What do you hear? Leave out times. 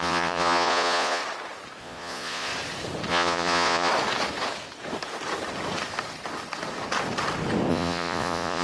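Skis hissing and scraping over snow through a run of turns.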